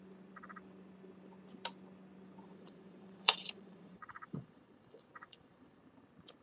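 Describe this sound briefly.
Small clicks and taps of wires and tools being handled while soldering a flight controller board.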